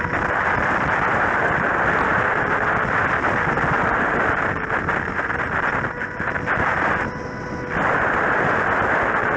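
Kawasaki Z750 motorcycle ridden at speed: heavy wind noise on the camera microphone covers a steady engine hum. The wind eases briefly past the middle, and near the end the engine note begins to drop in pitch.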